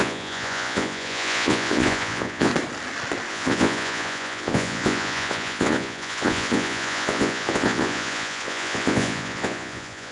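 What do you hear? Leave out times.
New Year fireworks going off without a break.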